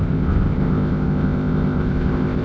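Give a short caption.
Motorcycle engine running under way on an off-road ride.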